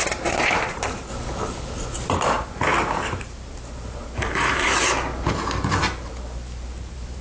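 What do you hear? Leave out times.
Plastic Lego pieces clicking and scraping as they are handled and pressed together: a series of short clicks and rustles.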